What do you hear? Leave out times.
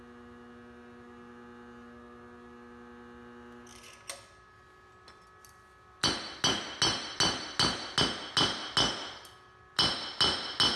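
Homemade 3 kW induction heater humming steadily under load while it heats a steel bolt red-hot.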